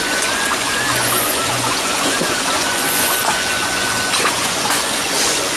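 Shallow forest stream trickling over rocks and mud, a soft steady rush, with a few light clicks and snaps near the middle.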